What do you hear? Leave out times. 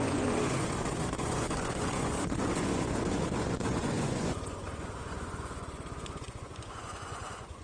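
Royal Enfield Continental GT's single-cylinder engine running while riding, with wind rush over it.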